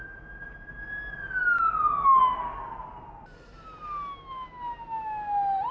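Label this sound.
siren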